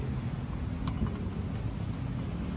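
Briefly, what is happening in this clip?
Steady low outdoor rumble of wind on the microphone mixed with road traffic.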